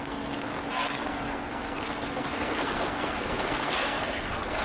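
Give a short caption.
Small wooden river cargo boat's engine running with a steady hum as it motors past, over water washing from its bow wave.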